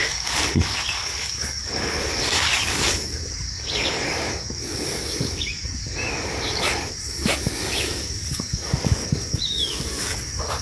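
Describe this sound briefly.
A steady high insect drone, with rustling and soft knocks of Anatolian Shepherd puppies squirming and mouthing a hand in grass and dry leaves.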